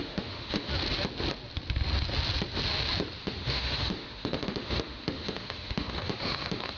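Aerial fireworks bursting overhead in a rapid, irregular string of bangs and pops, several a second, over a steady crackling hiss.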